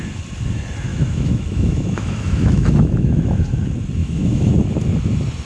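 Wind rumbling and buffeting on the camcorder's microphone, rising and falling, with a few faint knocks near the middle.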